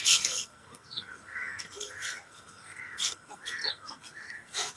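Metal tongs clicking and scraping against a small frying pan as potato chips are turned in it, with a bird calling several times in the background.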